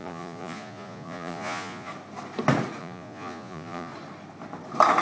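A ten-pin bowling ball released onto the lane with a thud about halfway through, rolling down the lane with a steady rumble, then crashing into the pins near the end.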